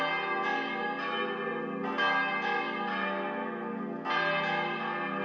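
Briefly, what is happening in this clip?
Church bells ringing, struck again and again at uneven intervals so that the ringing tones overlap.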